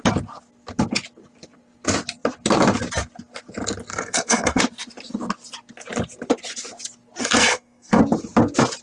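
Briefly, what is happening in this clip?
Plastic shrink wrap crinkling and tearing as it is stripped off a trading-card box.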